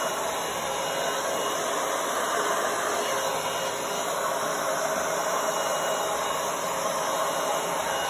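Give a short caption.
Handheld blow dryer running steadily.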